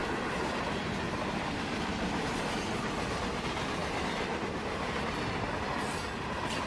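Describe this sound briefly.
Freight cars of a CSX freight train rolling past, a steady rumble and clatter of steel wheels on rail.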